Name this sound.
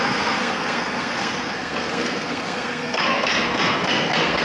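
hydraulic breaker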